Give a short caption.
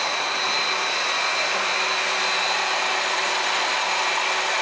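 Puffed corn snack extrusion line running: electric motors and fans give a loud, steady whir with a couple of high, steady whines.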